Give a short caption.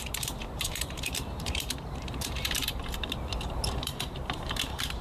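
A ratchet strap being cranked tight by hand: the pawl clicks in quick runs of sharp clicks, with short pauses between strokes of the handle, as the strap is tensioned.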